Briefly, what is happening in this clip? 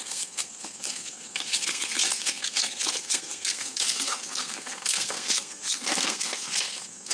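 Split bamboo strips being worked by hand: irregular clicking, cracking and rattling as the dry strips knock together and snap.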